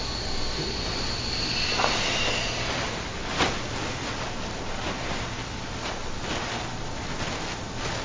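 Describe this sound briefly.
Clear plastic sheeting rustling and crinkling as it is pulled and smoothed over a stack of extruded clay logs.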